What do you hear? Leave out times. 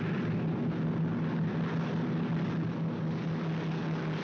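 Twin piston engines of a B-25 Mitchell bomber droning as it comes in to land.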